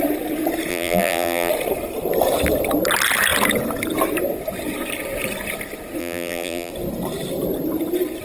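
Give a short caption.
Rushing creek water heard underwater: a steady low churning and gurgling from rapids pouring into the pool. A few sharp clicks and knocks stand out.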